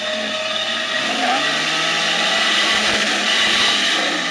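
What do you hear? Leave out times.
Lifted Jeep Cherokee XJ's engine revving under load as it crawls up rock ledges.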